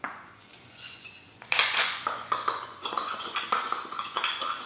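A spoon stirring dry seasoning in a small ceramic bowl, clinking and scraping against the sides of the bowl about two to three times a second from about one and a half seconds in. One light tap comes before the stirring starts.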